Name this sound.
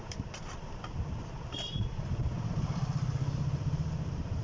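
vehicle engine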